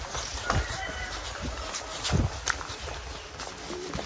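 Footsteps walking on a stony dirt road, dull thuds coming roughly once a second over a haze of outdoor noise.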